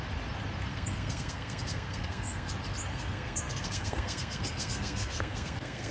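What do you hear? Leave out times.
Wombat cropping and chewing grass.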